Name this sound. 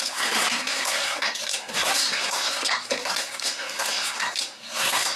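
lawnmower engine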